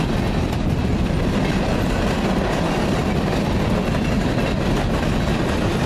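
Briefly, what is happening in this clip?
Freight cars of a passing train, mostly open-top gondolas, rolling by close up: a steady rumble with the clickety-clack of steel wheels over the rail joints.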